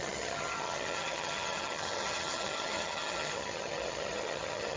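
Handheld hair dryer blowing steadily, drying lace spray on a wig's lace front. A faint whine in the rush of air drops out a little past halfway.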